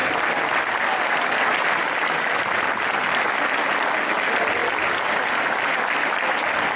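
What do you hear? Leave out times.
A large audience applauding steadily, with a few voices faintly heard among the clapping.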